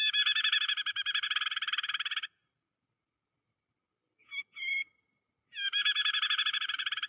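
Prinia (prenjak) distress calls, the call of a trapped bird played as a trapping lure. Two long bouts of fast chattering notes, about ten a second, with a few short calls between them about four and a half seconds in.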